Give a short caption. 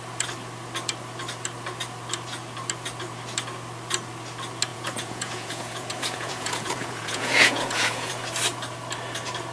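A German free-swinger wall clock's spring-driven, French-style movement ticking on test run with its pendulum on, its pallets freshly readjusted after someone had tampered with them. A cuckoo clock on a test stand ticks alongside it, so two tick rhythms overlap.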